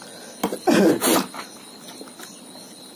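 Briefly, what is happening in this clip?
Eating sounds of noodles and rice.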